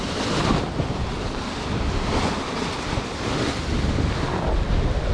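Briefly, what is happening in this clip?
Wind buffeting the microphone over the rush of sea water around a sailboat under way, with a few swells of louder noise.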